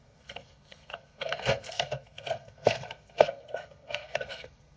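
Metal wire frame clinking and knocking against a plastic pitcher as it is lifted out of a rust-remover bath: a quick, irregular run of clicks and rattles that stops about four and a half seconds in.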